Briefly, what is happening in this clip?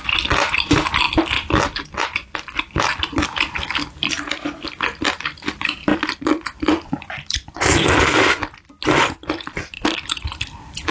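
Close-miked chewing and crunching of spicy braised chicken, with dense small mouth clicks.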